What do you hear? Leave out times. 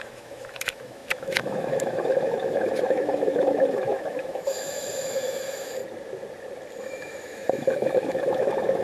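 A scuba diver breathing through a regulator underwater: a short hissing inhale.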